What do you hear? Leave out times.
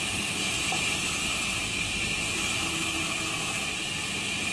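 Large sawmill band saw running steadily with a constant high whine as a log is fed through the blade and sawn lengthwise.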